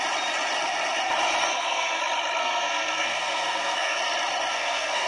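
Steady mechanical rattle of a plastic toy tractor and trailer rolling over rough dirt, its wheels and gears clattering without a break.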